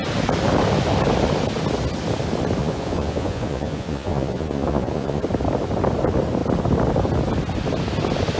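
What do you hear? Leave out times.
Heavy surf breaking and washing up a beach, mixed with strong gusty wind buffeting the microphone. The noise swells and eases in surges, two of them louder and lower than the rest.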